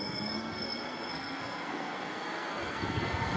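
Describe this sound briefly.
A New Jersey Transit Hudson-Bergen Light Rail car pulling away along the track with a steady rumble of wheels on rail.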